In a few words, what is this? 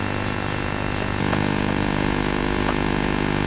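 hum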